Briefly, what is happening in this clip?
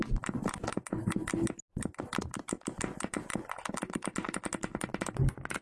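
Kinetic sand being pressed and crumbled by a wooden block, giving a rapid close-up crackling and crunching with a few short pauses.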